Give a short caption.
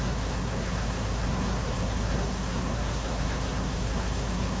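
Engine of a Steel Green stand-on spreader-sprayer, a Briggs & Stratton Vanguard 21 hp V-twin, running at a steady, even speed without changing pitch.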